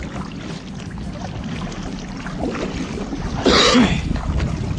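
Kayak paddling through floodwater, with a steady sound of water and movement. About three and a half seconds in comes a sudden, short, loud burst of noise with two quick peaks.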